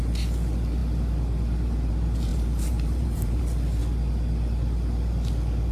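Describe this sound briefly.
A steady low hum, with a few faint light clicks and taps scattered through it.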